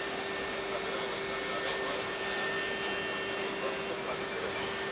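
Spinner 5-axis CNC machining centre running as it mills an impeller: a steady mechanical hum with a steady mid-pitched whine over it, and a brief high hiss about two seconds in.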